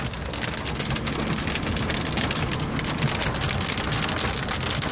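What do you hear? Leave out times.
Heavy rain hitting a car's windshield and roof, heard from inside the cabin while driving on a wet road.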